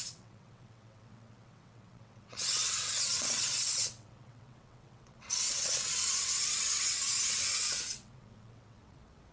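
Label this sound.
gear motor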